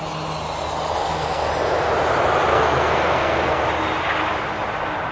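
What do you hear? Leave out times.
Twin-engine jet airliner taking off.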